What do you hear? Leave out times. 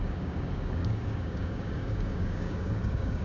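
Low, steady rumble of a car driving slowly, heard from inside the cabin.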